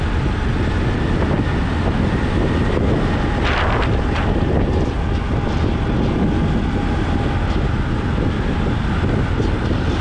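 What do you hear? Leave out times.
Loud, steady wind rumble buffeting the microphone, the rush of air while riding a folding bike.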